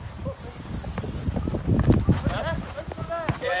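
Players' voices calling out on an outdoor pitch, with a low rumble and scattered short thuds during play.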